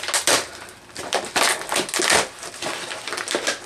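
Crinkling and rustling of a pink metallic plastic shipping mailer being handled, in irregular sharp crackles.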